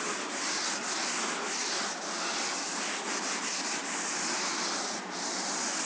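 A duster wiping chalk off a chalkboard in steady back-and-forth strokes, making a continuous rubbing sound.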